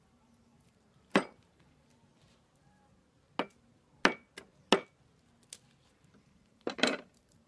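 Meat cleaver chopping garlic cloves on a wooden board. There is a single chop about one and a half seconds in, three quick chops around the middle with lighter taps between them, and a longer double knock near the end.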